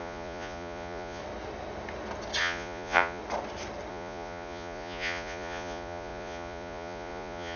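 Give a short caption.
Sheets of a pad of patterned scrapbook paper being lifted and turned by hand: several short paper swishes and rustles over a steady low hiss.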